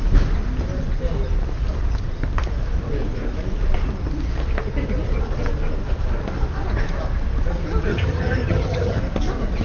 entrance, Royanji garden, Kyoto - soft rain of trees seeds
gardens sonority
stairs, steps, gravel path, people talking, trees, birds